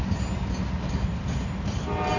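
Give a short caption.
Norfolk Southern freight train's diesel locomotives (three GE Dash 9-40CWs and an EMD SD40-2) approaching and passing close by, the engine drone and rumble of wheels on rail growing louder.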